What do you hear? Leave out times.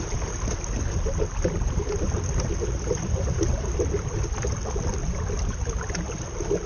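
Wind buffeting the microphone in uneven gusts, with water splashing and gurgling along the hull of a 12-foot flat-iron skiff sailing downwind.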